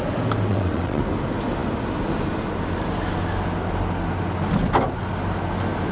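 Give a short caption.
1966 Pontiac GTO's 389 V8 running steadily as the car drives along, heard from inside the cabin, with three short knocks along the way.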